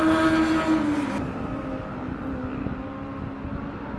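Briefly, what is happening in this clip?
Cars running on a race circuit.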